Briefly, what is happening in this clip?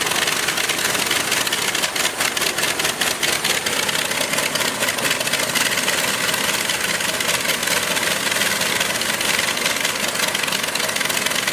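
North American P-64's Wright R-1820 Cyclone nine-cylinder radial engine cold-starting.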